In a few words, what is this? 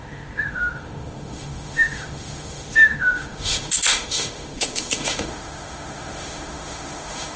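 chirps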